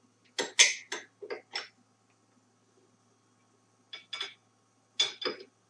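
Metal wrenches clinking on the collet nut and shaft of a 2.2 kW CNC router spindle during a manual bit change: a cluster of sharp clinks about half a second in and another around four and a half seconds in.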